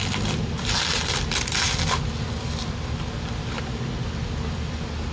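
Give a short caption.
Plastic packaging being handled and unwrapped: a plastic bag and a bubble-wrap wrapper crinkling and crackling in short irregular bursts.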